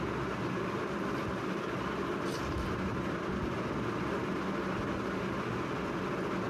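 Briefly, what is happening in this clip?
Steady background hum and hiss, even in level throughout.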